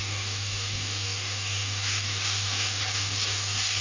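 Crumbled sausage meat and diced onion sizzling in a hot stainless-steel frying pan, with a spatula stirring and breaking up the meat, its strokes coming through the hiss from about two seconds in.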